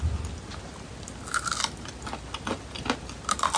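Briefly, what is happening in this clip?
Crunching and chewing of crisp deep-fried chicken wing 'tulips' (lollipop drumettes).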